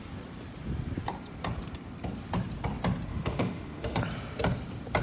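Footsteps at a walking pace, about two a second, each a light click over a dull thud, starting about half a second in.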